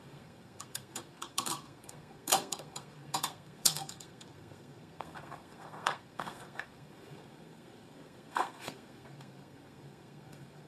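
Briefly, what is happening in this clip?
Scattered small metallic clicks and taps as bus wire and needle-nose pliers are worked on a vacuum-tube radio's socket board.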